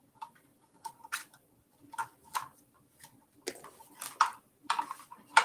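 Irregular light clicks and metal clinks of a hand tool working a fender bolt on a fat-tire ebike, sparse at first and coming thicker with a few short scrapes in the second half, as the bolt resists threading in.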